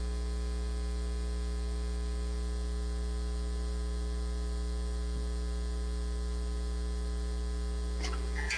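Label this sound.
mains hum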